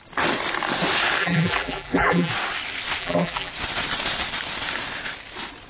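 Black plastic bag crinkling and rustling as dry koi feed pellets are poured from it into a metal basin of water. A few brief falling vocal sounds come through in the middle.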